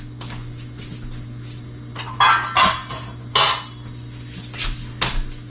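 Cookware and metal utensils knocking and clinking in a string of irregular sharp knocks, the loudest a few about two and a half and three and a half seconds in, over a steady low hum.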